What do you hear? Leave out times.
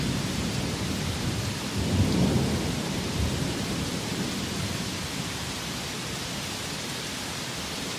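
Steady tropical rain and wind, an even hiss of downpour.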